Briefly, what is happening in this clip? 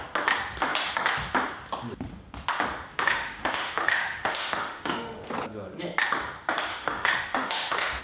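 Table tennis rally: a plastic ball pocking quickly back and forth off the bats and the table, one bat faced with Hallmark Illusion SP short-pips rubber. The clicks run steadily.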